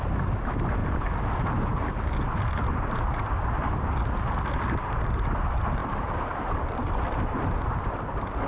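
Strong wind buffeting the microphone, with water rushing past the hulls of a Hobie 16 catamaran under sail. The noise is steady and unbroken.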